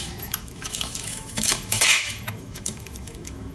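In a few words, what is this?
adhesive tape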